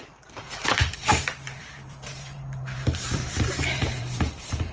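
Crinkling and rustling of a glossy paper sheet and a rolled diamond-painting canvas with its plastic film being handled. There are sharp crinkles about a second in and a run of them in the second half, over a faint low hum.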